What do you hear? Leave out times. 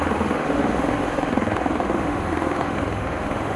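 Rotor and turbine noise from MV-22B Osprey tiltrotors and a CH-53E Super Stallion helicopter: a steady, loud roar over a low rotor throb.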